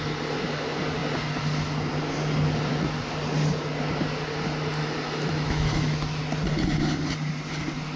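Electric fan space heater running: a steady motor hum with the rush of its fan blowing air. A few faint knocks come near the end.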